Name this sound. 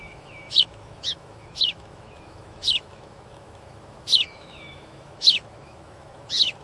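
bird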